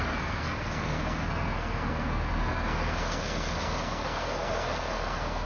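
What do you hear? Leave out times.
City bus engine idling with a steady low hum over street traffic noise.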